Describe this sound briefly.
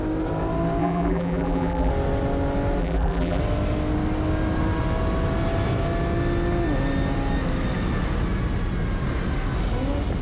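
Infiniti Q50 Red Sport's twin-turbo 3.0-litre V6 at full throttle, heard from inside the cabin. The engine pitch climbs steadily through each gear.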